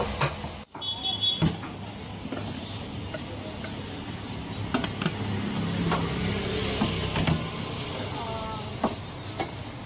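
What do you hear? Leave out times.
Metal clinks and knocks of an aluminium momo steamer's tiers and lid being handled and stacked, over a steady rushing background.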